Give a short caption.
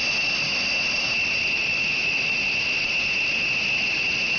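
Jet turbine running steadily: a high-pitched whine over a broad hiss.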